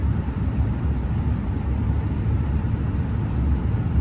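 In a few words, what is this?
watch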